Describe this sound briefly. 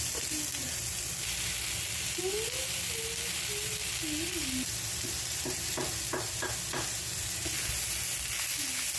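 Sliced vegetables sizzling in hot oil in a stainless steel wok as they are stir-fried with a spatula.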